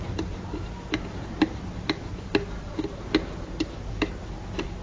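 Light, fairly regular clicks, about two a second, from a hand screwdriver being turned to undo the small brush-holder screws on the back of an alternator.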